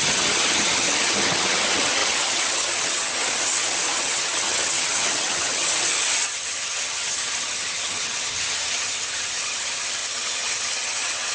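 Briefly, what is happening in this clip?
Hypertherm Powermax 45 plasma cutter, at maximum amperage, cutting through 3/4-inch steel plate with a loud, steady hiss of arc and air.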